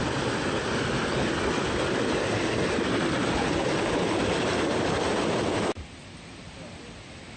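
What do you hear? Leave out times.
Mountain stream rushing down a small cascade over granite slabs.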